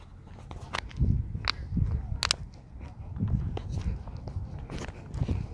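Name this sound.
footsteps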